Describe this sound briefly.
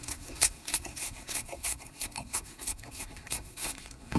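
Drawknife shaving bark and wood off a log to square it.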